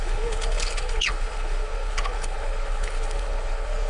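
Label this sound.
socket wrench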